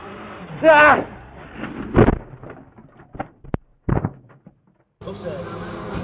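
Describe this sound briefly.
A rally car at speed on a tarmac stage, approaching.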